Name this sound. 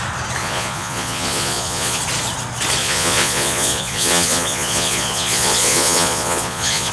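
RC truck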